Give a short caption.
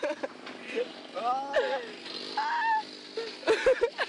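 Several young people's voices calling out and chattering excitedly, with rising and falling shouts.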